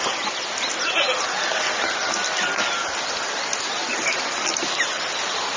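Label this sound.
skewers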